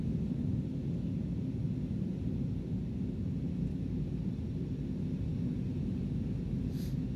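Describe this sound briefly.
Steady low rumble inside the cabin of a jet airliner on its descent to land: engine and airflow noise.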